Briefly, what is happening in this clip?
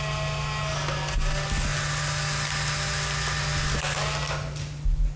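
Instax Mini instant camera taking a picture.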